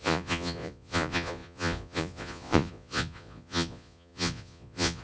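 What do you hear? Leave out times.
Hands squeezing and poking thick slime, giving rapid, uneven clicks and pops as air pockets burst.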